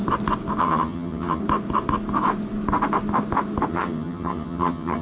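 Pen writing block capitals on a sheet of paper: a quick, irregular run of short pen strokes, with a faint steady hum underneath.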